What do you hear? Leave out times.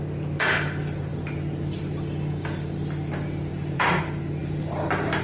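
Tableware clinking at a meal.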